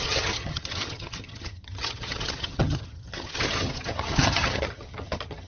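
Brown paper grocery bag rustling and crinkling as it is handled and unpacked, with two soft knocks about three and four and a half seconds in.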